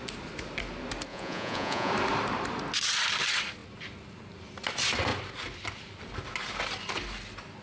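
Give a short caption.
Bakery work sounds: scattered sharp knocks and clatters, with a few short scraping rushes.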